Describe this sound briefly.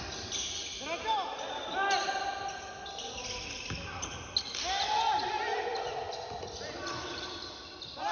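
Basketball game on a hardwood gym floor: the ball bouncing in repeated sharp thuds, with players' voices calling out now and then, all echoing in the large hall.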